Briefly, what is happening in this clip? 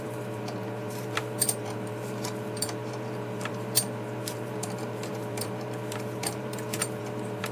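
Irregular small metal clicks and light taps as starter parts and a small wrench are handled and fitted together, with a steady low hum underneath.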